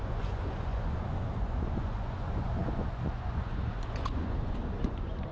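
Steady low rumble of wind on the microphone and road traffic. A few light clicks come about four seconds in as a spinning reel is handled.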